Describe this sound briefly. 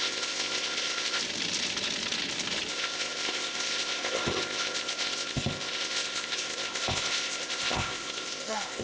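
Spaghetti sizzling in oil in a nonstick pan, a steady hiss.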